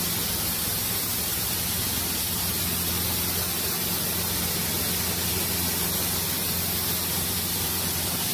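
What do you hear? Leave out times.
Air-powered gravity-feed paint spray gun hissing steadily as it sprays paint onto a car body panel.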